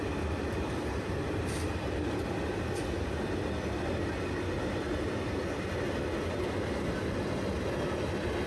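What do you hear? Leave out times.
A train running on the rails, with a steady, continuous rumble and rail noise.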